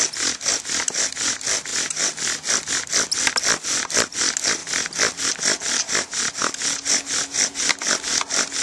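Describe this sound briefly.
Bow drill: a Bradford pear spindle spun by the bow in a Bradford pear hearth board, grinding in rapid, even back-and-forth strokes without a break. The socket is being worked hot enough to smoke.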